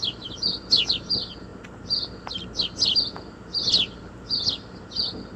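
Small birds chirping: quick clusters of short, high chirps that slide downward, a few each second, cutting off suddenly at the end.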